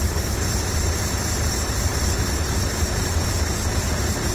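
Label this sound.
truck horn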